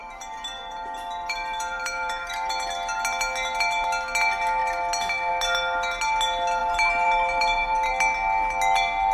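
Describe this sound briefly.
Soothing background track of chime-like ringing tones.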